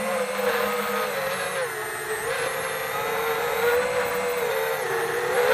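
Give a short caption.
FPV quadcopter's brushless motors and propellers whining, the pitch rising and falling with the throttle.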